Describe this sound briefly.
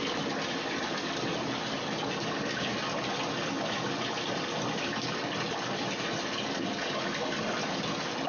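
Tap running steadily into a bathtub that is already holding water.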